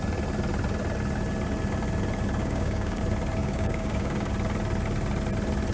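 Airbus H125 helicopter running in flight, a steady rapid rotor-blade beat under a thin high whine from its turboshaft engine.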